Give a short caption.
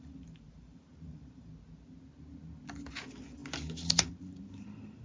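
Tarot cards being handled on a wooden tabletop: soft taps, flicks and slides as cards are picked up, flipped and set down.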